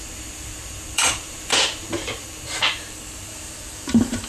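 Metal ladle knocking and scraping against an aluminium pressure cooker as the mutton mixture is stirred: a few separate sharp clinks, then a quick cluster of metallic knocks near the end as the lid is set on the cooker.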